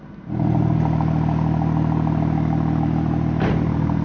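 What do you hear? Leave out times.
BMW M2's turbocharged straight-six engine idling, blipped lightly a few times.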